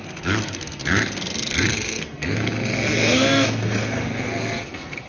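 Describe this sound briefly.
Dirt bike and ATV engines revving.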